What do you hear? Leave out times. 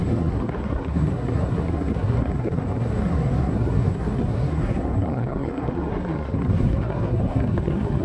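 Wind rushing over the onboard camera of a Bixler 2 electric RC plane in flight, with the whine of its electric motor and propeller coming and going.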